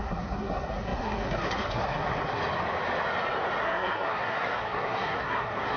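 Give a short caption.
Steam locomotive's whistle sounding two long blasts.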